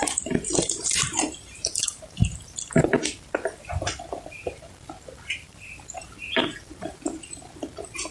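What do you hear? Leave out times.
A person chewing and biting mouthfuls of rice and stir-fried water spinach, close-miked, with wet mouth sounds and some crisp crunches in irregular bouts.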